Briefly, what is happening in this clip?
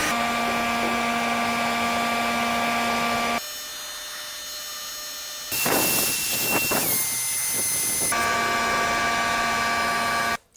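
Electric heat gun running: a steady blowing hiss with a fan motor whine, in several short takes where the whine jumps in pitch at each cut, as it blows hot air onto expanded polystyrene foam to melt it down.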